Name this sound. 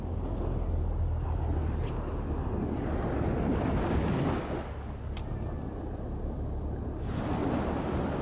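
ocean waves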